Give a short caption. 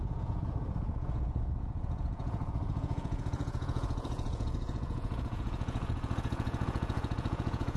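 Small boat's motor running steadily at cruising speed, a loud even drone with no break.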